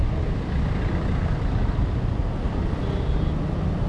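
Wind buffeting the microphone: a steady, uneven low rumble.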